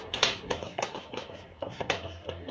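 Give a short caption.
Scissors cutting through pattern paper: faint, irregular snips with the crisp rustle of the paper sheet.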